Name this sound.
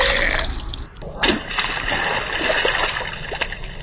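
water splash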